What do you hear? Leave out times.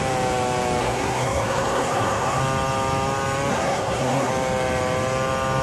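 Stihl 070 two-stroke chainsaw running at high revs while ripping lengthwise through a log. The engine pitch sags and recovers several times as the cut loads it.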